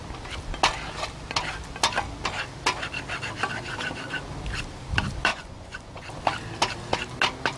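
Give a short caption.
A utensil clicking and scraping against a pan while scrambled eggs are stirred.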